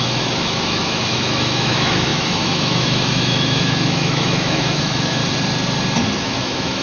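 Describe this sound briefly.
Steady mechanical hum and fan noise from a powered-up CNC horizontal machining centre and its auxiliary units.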